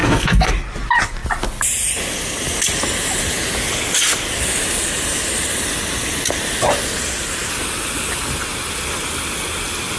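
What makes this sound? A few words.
hose spray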